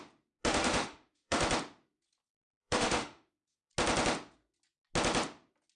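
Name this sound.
rifle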